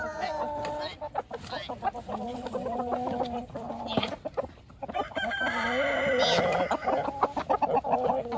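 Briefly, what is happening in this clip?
A backyard flock of hens and roosters clucking and calling constantly.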